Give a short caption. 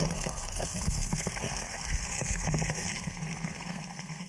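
Water running from a wall fountain's lever tap in a steady stream.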